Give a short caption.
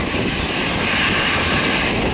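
Airbus A319 jet engines running as the airliner rolls past close by after landing.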